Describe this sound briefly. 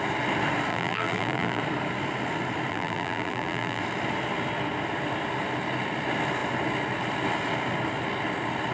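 Komatsu PC120-5 hydraulic excavator working, its diesel engine and hydraulics running steadily under load as it digs and swings loads of earth into a dump truck. Three sharp knocks stand out.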